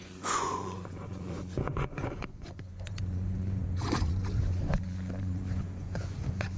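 A released largemouth bass splashes into the pond about four seconds in, amid handling clicks and rustles, over a steady low hum.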